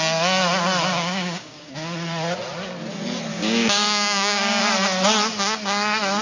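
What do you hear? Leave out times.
Motocross motorcycle engines revving hard on a dirt track, the pitch climbing and dropping again and again as riders open the throttle and shift. Several bikes are heard at once.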